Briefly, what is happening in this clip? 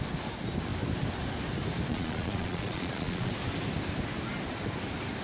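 Rough sea surf in stormy weather breaking and washing in over the shallows, a loud, steady rush, with wind on the microphone.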